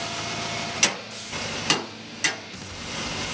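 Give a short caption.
Hammer blows on the top hinge of an aluminum dump truck tailgate as the gate is refitted: four sharp metal strikes, irregularly spaced, each ringing briefly, over a steady low hum.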